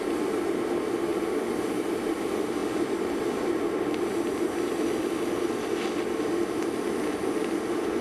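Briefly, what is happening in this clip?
TIG welding arc burning on steel: a steady, continuous buzzing hiss that holds level without a break.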